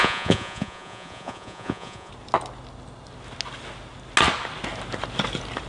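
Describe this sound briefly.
Axe chopping on a stump chopping block, splitting wood into kindling.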